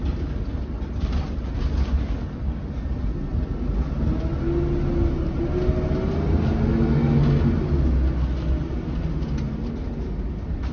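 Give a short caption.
Cabin sound of a 2008 MAN 16.240 Designline bus under way: a steady low diesel engine rumble with road noise.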